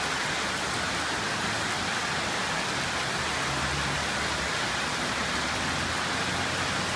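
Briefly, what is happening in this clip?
Heavy tropical rain pouring steadily onto a paved driveway and garden plants, a dense, even hiss.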